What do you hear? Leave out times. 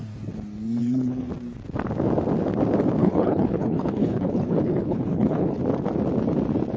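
Off-road rally vehicles' engines revving hard, the pitch climbing and dropping again and again as they shift through gears.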